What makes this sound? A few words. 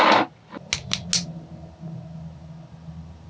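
plastic packaging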